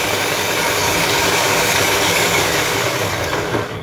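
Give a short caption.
Baratza Sette 270W conical burr grinder grinding light-roast coffee beans straight into a portafilter.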